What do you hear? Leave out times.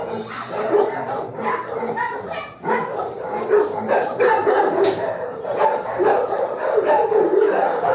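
Several shelter dogs barking almost without pause, the barks overlapping into a continuous din.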